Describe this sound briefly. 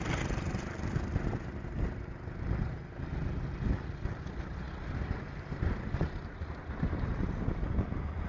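A motor vehicle's engine running steadily while driving, heard from on board, with wind buffeting the microphone in gusts.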